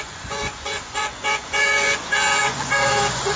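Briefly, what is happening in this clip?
Road traffic passing.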